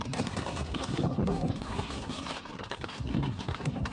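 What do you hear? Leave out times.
Mountain bike rolling down a rocky trail: tyres crunching over loose stones and the bike rattling with a steady run of irregular clicks and knocks, with wind on the microphone.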